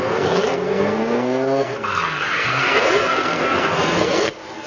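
Several drift cars sliding together, their engines revving up and down over one another at high revs, with tyre noise from the slides. The sound drops sharply about four and a half seconds in.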